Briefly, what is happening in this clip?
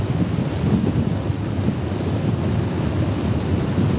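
Honda Forza scooter on the move.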